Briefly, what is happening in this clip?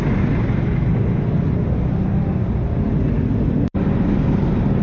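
Yamaha automatic scooter under way, its small engine running steadily beneath heavy low rumble from the moving air.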